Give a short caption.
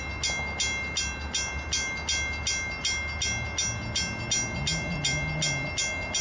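Grade crossing bell ringing in quick, even strokes as a CTrail train approaches.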